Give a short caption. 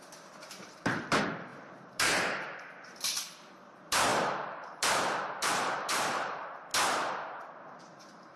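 Pistol fired in quick strings of shots, dozens in all, with short pauses between strings as the shooter moves between positions. Each shot rings on in a short echo off the enclosed range's walls.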